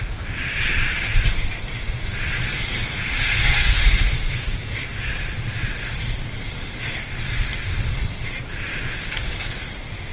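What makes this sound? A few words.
skis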